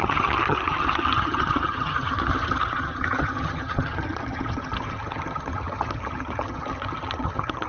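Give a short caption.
Three short clips of water, joined by sudden cuts: first a steady hiss.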